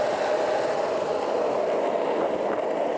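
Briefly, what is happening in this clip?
Z-Flex skateboard's wheels rolling fast down an asphalt road: a steady rolling roar that holds for most of the run.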